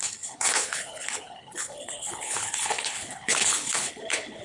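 Clear plastic packaging of folded T-shirts crinkling as the packs are handled, in several short rustles.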